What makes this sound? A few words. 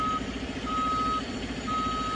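backup alarm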